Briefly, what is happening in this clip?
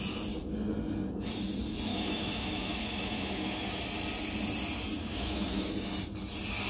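A person blowing by mouth into the valve of a small plastic inflatable fish toy.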